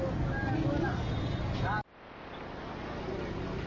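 Busy street-market ambience: crowd voices over a steady traffic noise. About halfway through the sound cuts out suddenly and fades back up to the same street noise.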